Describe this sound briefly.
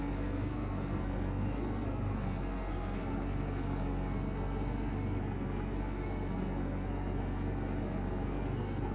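Heavy diesel engine of logging equipment idling steadily.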